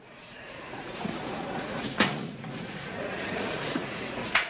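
Two sharp knocks about two and a half seconds apart, over a steady low background noise.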